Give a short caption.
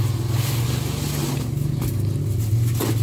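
A vehicle engine idling steadily.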